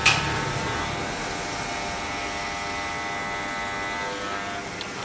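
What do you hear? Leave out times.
Electric hair clippers buzzing steadily as they cut a man's hair.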